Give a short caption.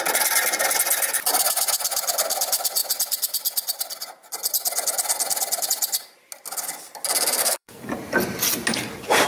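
Flat hand file rasping along the edge of a sheet-metal propeller blade held in a vise, in quick, even strokes with two short pauses.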